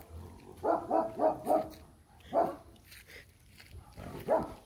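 A dog barking repeatedly: a sharp first bark, a quick run of four barks about a second in, then two single barks spaced apart.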